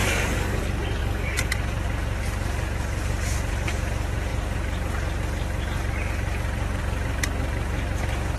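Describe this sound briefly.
Vehicle engine idling with a steady low hum.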